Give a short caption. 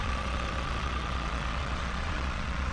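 John Deere 820's three-cylinder 2.5-litre diesel engine running steadily as the tractor pulls a two-furrow mounted plough, a continuous low rumble.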